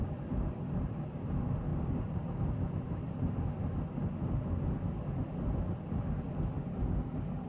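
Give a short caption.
In-cabin drone of a Toyota Land Cruiser Prado 150 cruising at highway speed, its 2.8-litre four-cylinder turbodiesel pulling steadily under road and wind noise. The rumble stays even throughout.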